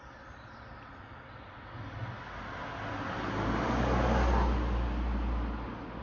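A passing vehicle: a low rumble and rushing noise that swells to a peak about three and a half seconds in, then fades away.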